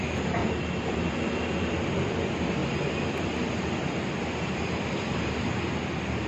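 Steady, loud mechanical rumble and hiss with a low hum underneath, unbroken throughout, in a metro station.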